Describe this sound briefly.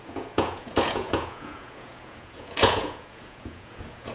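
Socket ratchet clicking as it turns the forcing screw of a three-jaw gear puller, drawing a ball bearing off an electric motor's rotor shaft. Scattered metal clinks and knocks come first.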